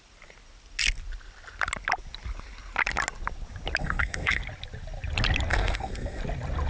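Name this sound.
water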